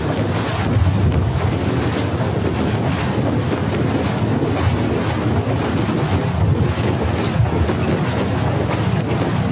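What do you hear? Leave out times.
Snowstorm wind blowing across a phone's microphone: loud, steady wind noise with a heavy low rumble.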